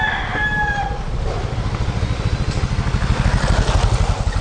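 A rooster crows, its call trailing off about a second in. Then a motorcycle engine swells as it passes close, loudest near four seconds in.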